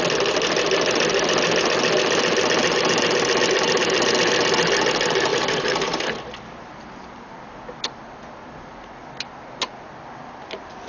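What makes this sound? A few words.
sewing machine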